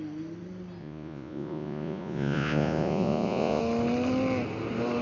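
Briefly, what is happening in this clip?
Lotus Elise's swapped-in Honda K20A four-cylinder engine running hard, its note climbing under acceleration and dropping back again and again through gear changes and braking. Tyres squeal at times through the corners.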